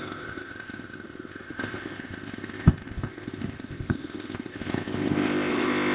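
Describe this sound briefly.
Dirt bike engine revving up and falling back as it is ridden over a rough trail.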